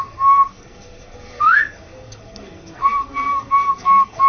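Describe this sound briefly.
Whistling.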